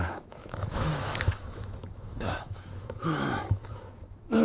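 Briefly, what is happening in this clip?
A skier who has fallen in deep powder snow grunts, groans and gasps several times, each sound short and dropping in pitch, while snow rustles against the camera.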